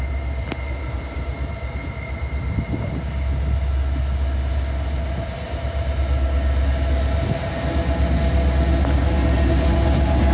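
G-class diesel-electric locomotive hauling a container freight train, its engine running with a low rumble that grows louder as it approaches and draws level.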